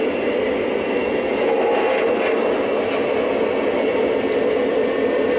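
O gauge three-rail model coal train, pulled by two Lionel FA2 and a Lionel GP7 diesel locomotives, running along the track with a steady rumble of wheels and motors. It gets a little louder about a second in.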